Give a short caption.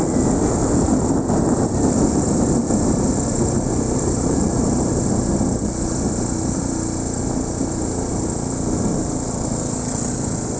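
Motorcycle engine running at a steady cruise with road and wind noise, easing slightly in level now and then.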